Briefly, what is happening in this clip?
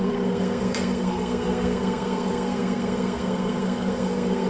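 Ankarsrum stand mixer running steadily, its motor humming as the bowl turns the whole-wheat bread dough against the dough hook.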